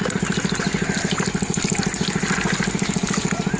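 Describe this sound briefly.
A small engine running steadily, with a fast, even beat.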